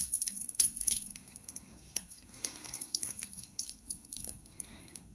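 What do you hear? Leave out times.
Handling noise as two steel-bracelet wristwatches are picked up off a cloth: a run of short crinkles and rustles from the cloth and the blue plastic protective film on one bracelet.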